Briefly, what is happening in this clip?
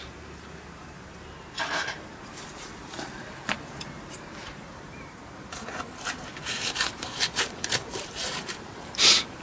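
Plastic food packets being handled and opened.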